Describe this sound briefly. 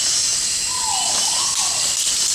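Tropical forest ambience: steady high insect buzzing.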